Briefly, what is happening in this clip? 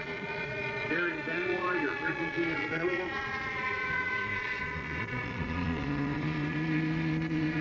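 Radio-controlled model airplane engines running at high speed, with their pitch rising and falling slowly as the planes fly, and at times more than one engine heard together.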